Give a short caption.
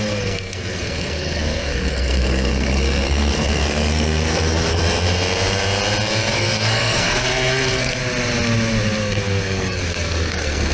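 TKM BT82 100cc two-stroke kart engine at racing speed, heard onboard. The revs climb on the straights.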